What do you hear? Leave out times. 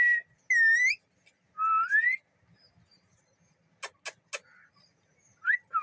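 Indian ringneck parakeet whistling a string of short swooping notes that dip and rise, in groups of one to three with pauses between them.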